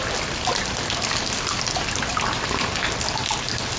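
Light rain and drips pattering irregularly on the creek's surface as scattered small ticks over a faint steady hiss.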